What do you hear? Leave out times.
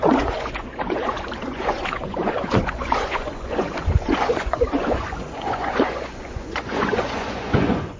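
Double-bladed kayak paddle dipping and splashing in lake water, stroke after stroke on alternating sides.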